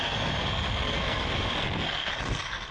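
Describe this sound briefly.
RC car driving.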